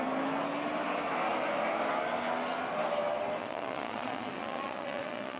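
Aircraft motors droning, several tones gliding slowly up and down in pitch; loudest in the middle and easing off near the end.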